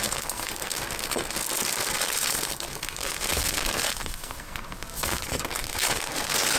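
Clear plastic bags of dehydrated backpacking meals crinkling and rustling as hands handle them in a cardboard box, with scattered sharp clicks and taps.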